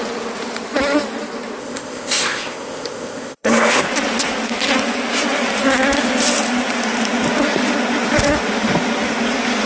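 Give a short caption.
A honeybee colony buzzing steadily around open comb in a hive box, a low, even hum.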